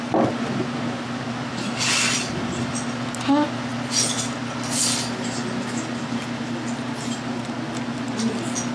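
Plastic Lego bricks being handled and pressed together: one sharp click about half a second in, then a few softer clicks and rustles, over a steady low hum.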